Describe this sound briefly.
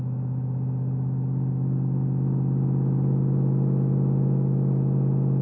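Pickup truck's engine and road noise heard from inside the cab while driving.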